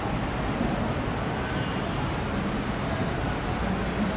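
Heavy rain falling steadily on the roof overhead, a dense even hiss with no let-up.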